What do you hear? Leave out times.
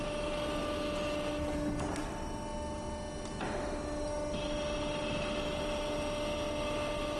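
Flour mill roller renewing machine running on a steel mill roller.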